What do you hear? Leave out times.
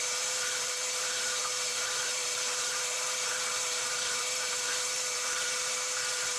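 Meat bowl cutter (Kutter) running steadily, its rotating knives chopping beef, bacon and ice into a fine Leberkäse batter.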